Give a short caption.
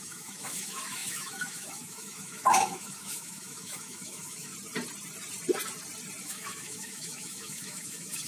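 Chana dal curry with potato and pointed gourd simmering in a metal pan, with scattered pops and knocks.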